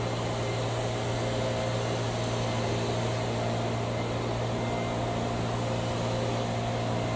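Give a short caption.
A distant engine running steadily, a low even hum with a few steady tones that neither rises nor falls.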